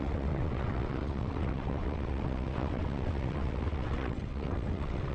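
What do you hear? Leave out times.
Steady wind noise on the microphone of a moving motorcycle, with the motorcycle's engine faintly underneath.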